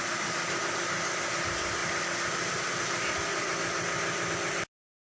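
A machine running steadily, an even hiss over a low hum, which cuts off abruptly near the end.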